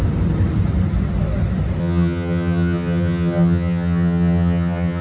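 DART light rail train running: a steady low rumble, with a faint steady hum for a couple of seconds midway.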